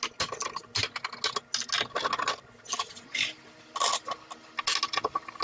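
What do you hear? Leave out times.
Screws being worked out of the sheet-metal bottom cover of a Pioneer SX-3800 stereo receiver and set down on a wooden bench.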